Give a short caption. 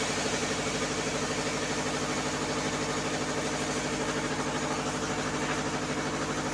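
Band sawmill running steadily, a continuous machine drone with a low hum.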